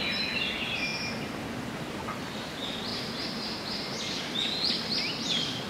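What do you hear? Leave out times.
Small birds twittering and chirping continuously, many quick high notes overlapping.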